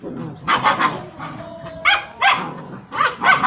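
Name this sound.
puppy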